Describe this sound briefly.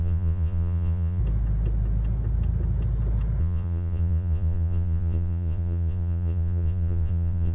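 Car engine idling steadily at a stop, heard from inside the cabin as a low, even hum. A faint, regular ticking runs on through most of it.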